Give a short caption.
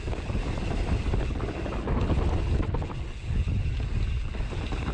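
Mountain bike rolling fast down a rocky dirt trail: a continuous rush of wind on the action camera's microphone, with the tyres grinding over loose stones and the bike knocking and rattling over bumps throughout.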